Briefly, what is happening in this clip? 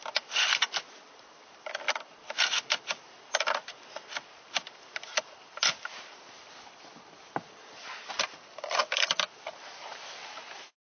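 Shotgun shells pushed by hand into a UTS-15 12-gauge bullpup pump shotgun's magazine tubes through its top loading port: irregular clicks and clacks of shells seating against the plastic receiver. One sharp snap.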